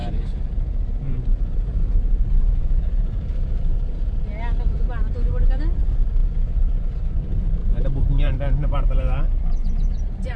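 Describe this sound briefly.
Steady low rumble of a car driving on a dirt road, heard from inside the cabin, with people talking in short bursts over it.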